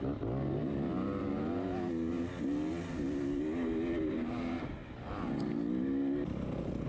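Dirt bike engine revving up and down under the rider's throttle while riding a trail, its pitch rising and falling with a short dip and pick-up about four and a half seconds in.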